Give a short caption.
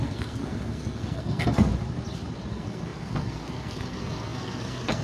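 Car engine idling steadily amid outdoor street noise.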